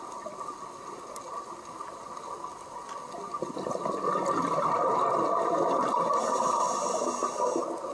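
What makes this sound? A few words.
scuba bubbles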